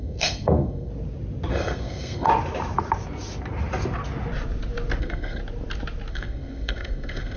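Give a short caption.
Small handling sounds at a desk: scattered taps, clicks and paper rustling.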